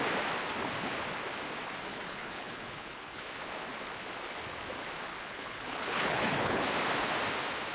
Gentle ocean waves fizzing bubbles 2
Calm waves crashing on a beach with the sound of fizzing bubbles as they break to an end. Recorded in Walton-on-the-Naze, Essex, UK. Recorded with a Zoom H5 MSH-6 stereo mic on a calm winter evening.
beach, bubbles, calm, Essex, fizzing, msh6, north-sea, ocean, ocean-ambient, ocean-waves, sea-bubbles, wave-bubbles, waves, winter